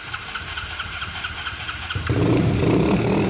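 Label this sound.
ATV engine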